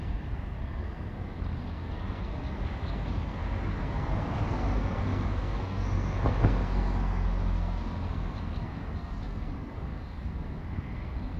Soundscapes > Nature
20240429 0918 birds phone microfone take1
birds near Lidl in Viana do Castelo, captured at 10 meters with a phone microfone
field, recording, atmophere